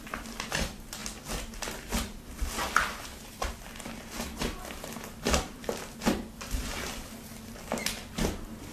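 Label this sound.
slime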